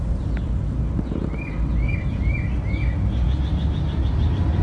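A small bird singing over a steady low rumble: a few faint high chirps, then four quick arched chirps, then a fast high trill of about eight notes near the end.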